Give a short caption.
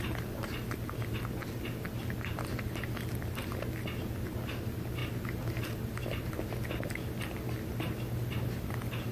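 Two cats crunching and chewing small dried beef liver treat cubes: faint, irregular little crunches throughout.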